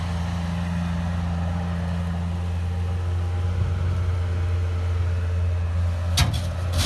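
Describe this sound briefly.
Bobcat S130 skid-steer loader's diesel engine running steadily as it works.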